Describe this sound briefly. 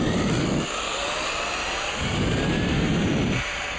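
HPI Savage Flux electric RC truck's brushless motor giving a thin whine that rises in pitch as it speeds away and fades, with two bursts of low rumble over it.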